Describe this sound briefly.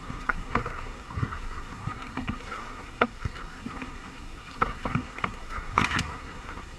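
A kayak being paddled on calm water: paddle blades dipping and dripping, with a few sharp knocks scattered through.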